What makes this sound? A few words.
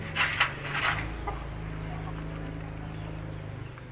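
hand tools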